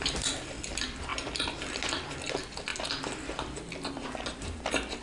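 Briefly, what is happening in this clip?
A person chewing a mouthful of pepperoni-stuffed garlic bread.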